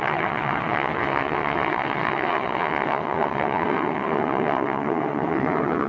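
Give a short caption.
Red Arrows BAe Hawk jets flying past in formation: steady jet engine noise from their Adour turbofans.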